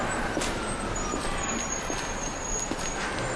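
Road traffic noise: a steady rush with a slowly falling whine, joined about halfway by a thin high squeal.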